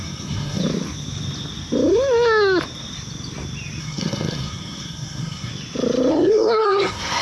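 A cat meowing twice, about four seconds apart, each a drawn-out meow that rises then falls in pitch, with low purring underneath.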